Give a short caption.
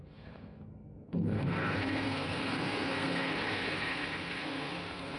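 Zurn wall urinal flushed by its manual flushometer valve.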